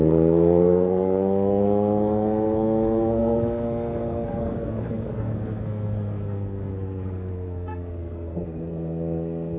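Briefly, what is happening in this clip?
Triumph Street Triple RS 765's inline three-cylinder engine through an SC Project S1 exhaust, recorded on board while riding. Its pitch rises and falls as the throttle is opened and eased off.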